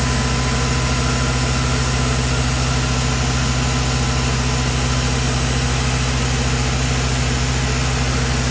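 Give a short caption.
A Tormach PCNC 1100 CNC mill runs steadily while milling a 4140 steel muzzle brake held in its 4th-axis chuck.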